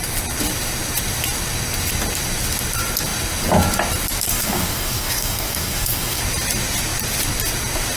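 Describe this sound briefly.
Scattered light metal clicks and a few knocks from a folding hex-key tool working inside the cast-iron housing of a Bridgeport 8F power feed, over a steady hiss.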